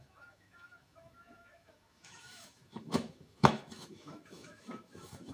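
Mostly quiet room with faint, far-off voices, a short muttered remark, and two sharp clicks about half a second apart near the middle.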